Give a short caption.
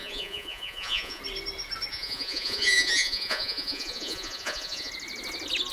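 Caged canaries singing long, high songs of fast trills and rolled runs of rapidly repeated notes. A pigeon's low cooing comes in at times underneath.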